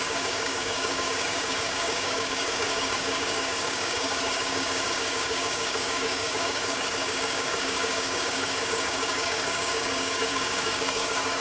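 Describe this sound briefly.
Water heating in a stainless steel pot on an electric hotplate, giving a steady, engine-like rumble and hiss with no change throughout.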